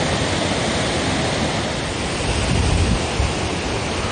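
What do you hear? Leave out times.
Fast mountain creek rushing over rocks, a steady, even sound of water running high with snowmelt.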